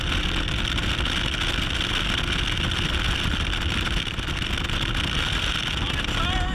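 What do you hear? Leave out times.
Yamaha 250 SHO V6 outboard running at wide-open throttle, pushing a bass boat at about 77 mph, with heavy wind rushing over the microphone. The drone and wind noise hold steady throughout.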